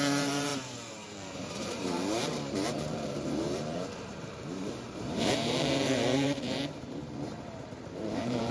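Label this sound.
motorcycle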